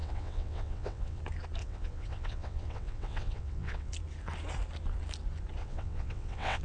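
Close-up eating sounds of someone biting into and chewing a cream puff with a crackly choux crust: scattered soft crunches and wet mouth clicks, a few louder ones near the end, over a steady low hum.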